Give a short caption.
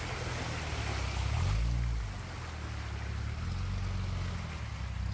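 Nissan Patrol 4x4 engine pulling at low speed through deep mud and water, its tyres churning and splashing.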